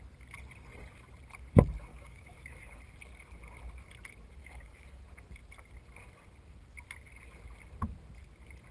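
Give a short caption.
Sit-in kayak being paddled on calm water: paddle strokes and water splashing and dripping.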